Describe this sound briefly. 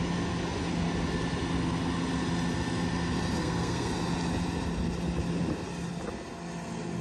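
New Holland self-propelled forage harvester running steadily under load while chopping standing corn for silage, with the silage truck running alongside.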